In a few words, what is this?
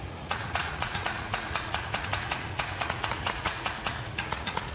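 paintball marker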